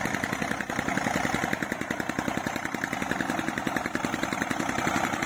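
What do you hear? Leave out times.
Eicher 485 tractor's three-cylinder diesel engine running steadily under load, pulling a laser land leveller, with a fast, even chugging beat.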